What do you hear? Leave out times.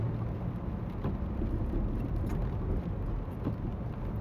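Steady engine and road rumble heard inside a small truck driving on snow-covered streets, with scattered light clicks and rattles.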